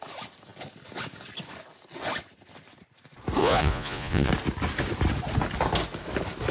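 A zipper on a nylon compression packing cube being pulled along, with the fabric rustling as it is handled, starting about halfway through.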